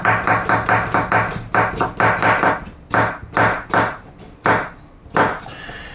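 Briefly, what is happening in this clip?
Chef's knife slicing a fresh cucumber into rounds on a thick wooden chopping board.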